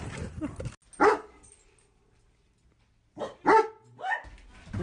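A dog barking: a single bark about a second in, then a quick run of barks from about three and a half seconds in.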